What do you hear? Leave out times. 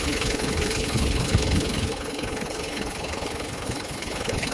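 Mitsubishi 4D56 four-cylinder diesel engine idling steadily with a diesel clatter, its drive belts and cooling fan turning.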